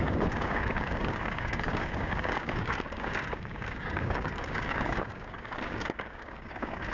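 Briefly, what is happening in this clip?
Mountain bike riding fast downhill over a dirt and loose-stone trail: wind buffeting the microphone, tyre noise and frequent clicks and rattles from the bike over the rough ground.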